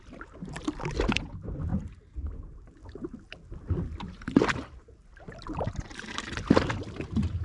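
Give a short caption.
Water lapping and slapping against the hull of a drifting boat in irregular splashes, with low voices nearby.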